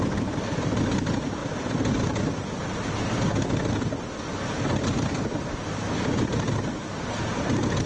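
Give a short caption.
Tractor-powered wood chipper chipping logs.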